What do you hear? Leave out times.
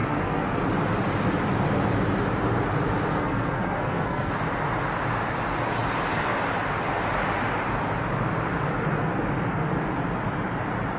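Boeing 747 jet engines at climb power as the four-engine airliner departs after takeoff: a steady, deep rumble that slowly fades as it flies away.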